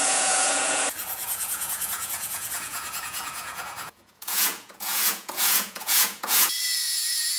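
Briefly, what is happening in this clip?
Hand rasp and files shaping the wooden handle of a knife clamped in a vise.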